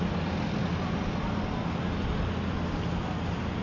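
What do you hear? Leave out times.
A boat engine running steadily, a constant low drone, over a steady rush of wind and water noise.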